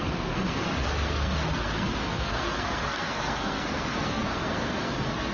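Road traffic noise on a wet street: a steady hiss of passing cars, with a low rumble that swells about a second in.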